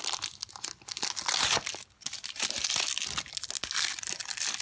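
Foil trading-card pack being torn open and its wrapper crinkled by hand, in irregular rustles with the loudest rip about one and a half seconds in.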